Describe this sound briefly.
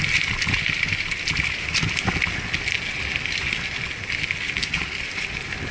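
Mountain bike rolling down a rocky dirt trail: tyres crunching over gravel and stones, with scattered rattles and clicks from the bike.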